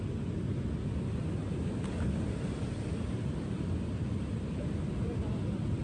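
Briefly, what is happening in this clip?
Steady rushing noise of a fast river running over rapids.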